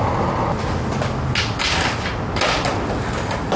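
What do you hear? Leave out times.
Skateboard wheels rolling on concrete, with a series of sharp cracks of the tail popping and the board landing.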